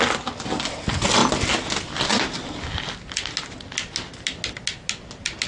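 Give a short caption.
Footsteps crunching and scraping on debris.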